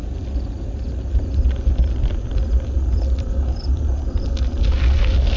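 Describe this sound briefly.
Wind buffeting an action camera's microphone during a bicycle ride: a loud, steady low rumble, with a few light clicks.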